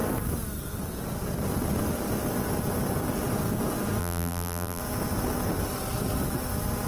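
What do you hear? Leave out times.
Quadcopter drone's electric motors and propellers buzzing steadily, heard from the drone's own onboard camera, with a noisy rush of air over the microphone; the pitch wavers a little as the drone moves.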